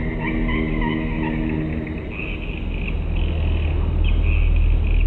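Swiftlets twittering: rapid, high, chattery chirps repeating without a break. A soft drone of held low tones fades out about two seconds in, and a low rumble of wind on the microphone comes up after it.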